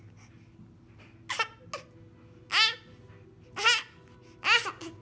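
A baby's high-pitched squeals and babbling: four short, loud calls about a second apart, each bending in pitch.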